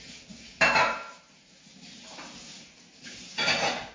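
Two sudden clatters of kitchenware, about three seconds apart, the first with a brief metallic ring, over faint background noise.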